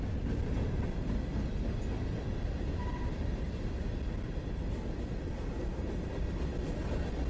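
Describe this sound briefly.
CSX freight train's gondolas and covered hopper cars rolling past close by: steady heavy rumble and clatter of steel wheels on the rails, with a faint thin wheel squeal.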